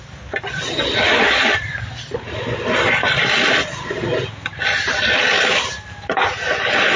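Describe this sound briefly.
Corn kernels being raked across a concrete drying floor.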